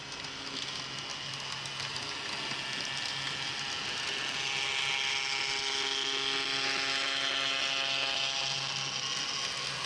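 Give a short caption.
Minitrix N-scale ICE model train running on its track: the small electric motor whines with a stack of steady tones, growing louder as the train passes close by.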